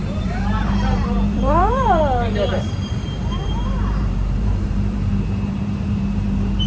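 Inside a Palembang LRT electric train car: the carriage's steady running hum and rumble. About one to two seconds in, a voice rises and falls in pitch, and near the end a steady high beep starts.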